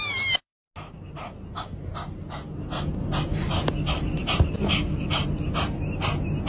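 A fluffy cat's brief high yowl with falling pitch, cut off abruptly; then a kitten panting rapidly through its open mouth from the heat, about three quick breaths a second, over a low steady hum.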